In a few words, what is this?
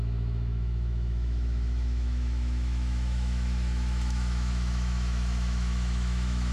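car engine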